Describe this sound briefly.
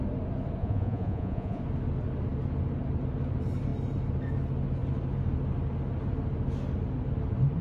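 City transit bus engine running steadily, heard from inside the passenger cabin.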